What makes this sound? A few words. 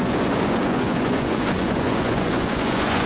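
motorcycle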